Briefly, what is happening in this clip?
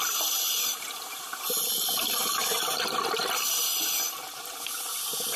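Scuba regulator breathing underwater.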